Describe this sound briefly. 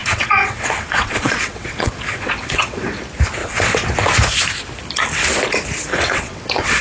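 Close, faint chewing of sour candy, with soft wet mouth clicks and small crunches.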